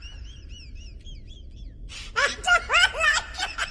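A woman laughing: high, squeaky giggles that trail off in the first second and a half, then a louder burst of laughter with rising pitch from about two seconds in.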